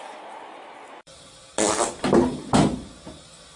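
Three short fart sounds in quick succession, the last one the loudest and dropping in pitch.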